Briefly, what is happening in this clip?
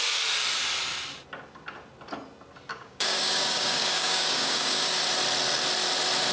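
Angle grinder with an abrasive disc grinding a steel hammer head: a loud, steady grinding hiss over the motor's whine.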